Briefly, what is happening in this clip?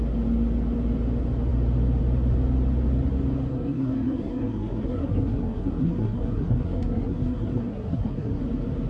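Road noise inside a moving car's cabin.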